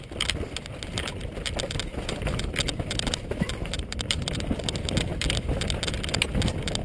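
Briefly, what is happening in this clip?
Mountain bike descending a rough rocky trail: tyres crunching over stones and loose gravel, with frequent rattles and knocks from the bike over a steady low rumble.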